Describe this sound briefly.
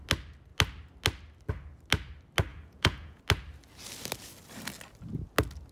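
Hafted stone axe chopping into a green black walnut sapling trunk.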